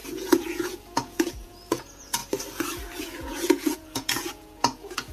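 Long metal slotted skimmer stirring and scraping through a sofrito of onion and peppers in an enamelled steel pot, with irregular clinks and knocks of metal on enamel, a couple a second. The vegetables sizzle underneath as white wine added to deglaze the pot cooks off.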